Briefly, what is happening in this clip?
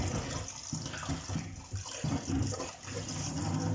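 Kitchen tap running into the sink while dishes are washed, with knocks and clatter of plates and utensils.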